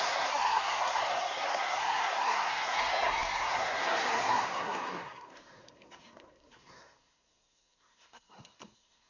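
Car tyres screeching in a long skid under hard emergency braking, a steady squeal that lasts about six seconds and then dies away as the car comes to a stop. A few faint clicks follow near the end.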